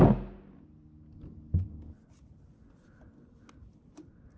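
Rubbing and handling noise as a camera is moved and set down, loud for the first moment, then faint scattered clicks and a single knock a little under two seconds in.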